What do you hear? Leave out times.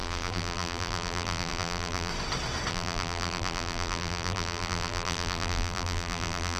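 Steady road noise from a car on the move: a low engine and tyre rumble with an even hiss over it.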